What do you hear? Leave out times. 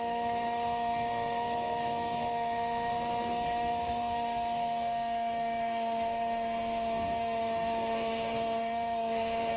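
Electric motor and propeller of an EasyStar RC plane in flight, a steady whine at constant throttle with wind rushing over the camera mounted on the plane.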